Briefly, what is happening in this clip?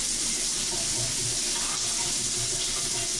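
Shower spray running steadily, an even hiss of water falling in a small shower stall.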